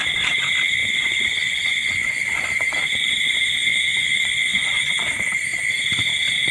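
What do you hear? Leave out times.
Insects trilling.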